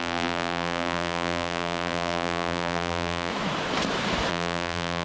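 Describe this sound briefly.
Ocean surf washing onto the beach in a steady rush, with wind buffeting the microphone.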